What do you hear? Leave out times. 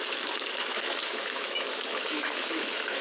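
Shredded vegetables and meat sizzling and crackling in hot oil in a pan as they are stir-fried with metal tongs.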